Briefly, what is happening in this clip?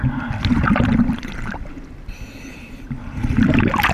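Choppy sea waves slapping and washing over a camera held at the water's surface.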